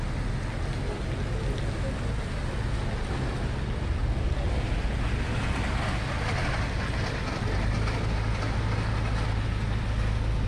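Street traffic on wet pavement: a steady low rumble and hiss, with the tyre hiss of a passing vehicle swelling and fading about halfway through.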